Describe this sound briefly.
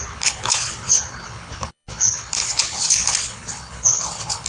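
Dry leaf litter crackling and rustling with scattered small clicks, as monkeys move over the ground and stones.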